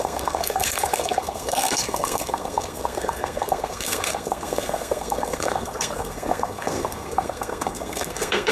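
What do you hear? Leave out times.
Kidney beans being tipped and scraped from a stainless steel bowl into thick, simmering chili in a cast-iron Dutch oven, with clinks of metal on the bowl, and a wooden spoon stirring the wet mixture.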